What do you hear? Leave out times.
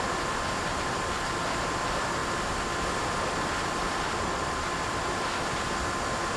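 Model aircraft motor and propeller heard through its onboard camera: a steady whine holding one pitch, with fainter higher tones, over an even rush of propeller and wind noise.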